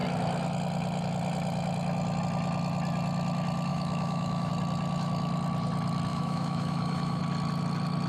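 Drag-race car engines idling at the starting line: a steady, even idle with a thin whine held above it.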